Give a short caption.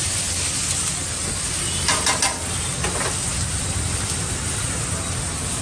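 Chopped vegetables sizzling on a flat iron griddle as they are stirred with a metal spatula, a steady hiss over a steady low rumble.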